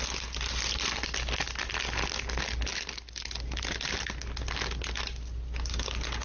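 Stroopwafel packet crinkling as hands push the waffles back into it: a dense run of crackles, pausing briefly about three seconds in and again about five and a half seconds in.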